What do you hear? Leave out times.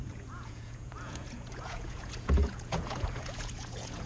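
Kayak paddle strokes in calm water, with a few sharp knocks.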